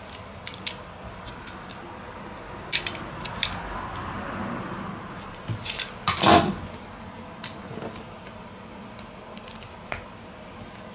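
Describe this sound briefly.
Plastic LEGO bricks clicking as they are pressed and snapped together by hand.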